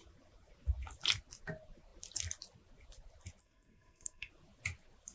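Thick sauce with enoki mushroom strands being poured over a stuffed sea cucumber: scattered soft wet squishes and small clicks. A louder clink with a brief ring comes near the end.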